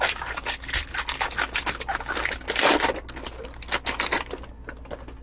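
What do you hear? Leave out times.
Silver foil wrapper of a 2020 Bowman Draft Sapphire Edition card pack being torn open and crinkled by hand.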